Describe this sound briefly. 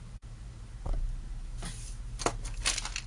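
Plastic and metal clicks of a Beyblade being handled.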